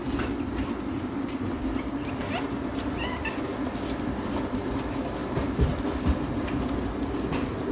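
Chihuahua puppies scampering on a wooden floor: light scattered clicks of paws and claws, a couple of soft thumps about six seconds in, and two short high squeaks about two and a half and three seconds in, over a steady low drone.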